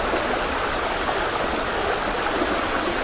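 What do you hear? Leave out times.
A river flowing with a steady, even rush of water.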